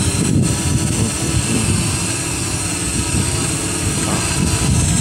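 Parrot Anafi quadcopter hovering low, its propellers giving a steady high whine, with gusts of wind buffeting the microphone in uneven low rumbles.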